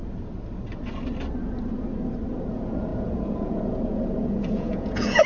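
Steady low rumble and hum of a car, heard inside the cabin, with a few faint clicks. Near the end there is a short vocal sound from one of the occupants.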